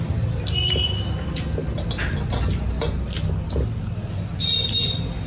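Eating rice and fish curry by hand: soft wet squishing as fingers mix the food on metal plates, with chewing and small clicks scattered through. Two brief squeaks come about a second in and near the end, and a steady low hum runs underneath.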